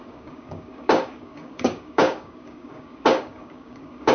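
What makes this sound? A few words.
hydraulic press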